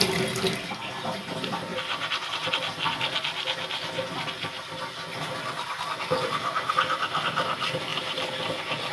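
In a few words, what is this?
water tap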